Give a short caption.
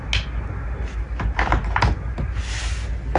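Wooden toy blocks clicking and knocking lightly as they are fitted together and set into a plastic tray: a few scattered taps.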